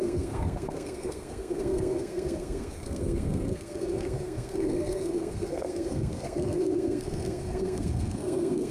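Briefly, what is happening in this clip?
Underwater sound picked up by a submerged camera while snorkeling.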